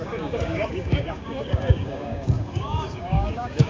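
Players' voices calling across a five-a-side football pitch, with a scatter of sharp thuds from the game: ball strikes and footfalls on artificial turf. The loudest thud comes near the end.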